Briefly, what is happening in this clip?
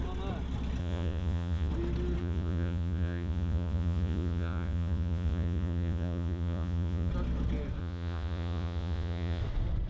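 Classic car engines running: a steady low engine drone.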